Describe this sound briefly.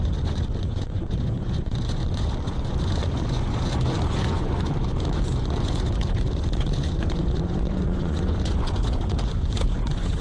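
Loud, steady rumbling noise inside a car's cabin as it drives on an icy road, recorded by an in-car dashcam, with many small knocks and rattles throughout.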